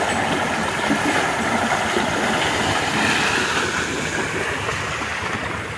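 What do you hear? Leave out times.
Water splashing and pouring steadily from the buckets of a bullock-driven Persian wheel into an irrigation channel.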